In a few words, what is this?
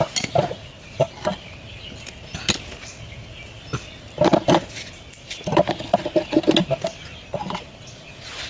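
handling noise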